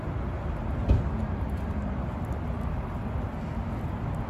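Steady outdoor noise, heaviest in a low rumble, with a single thump about a second in.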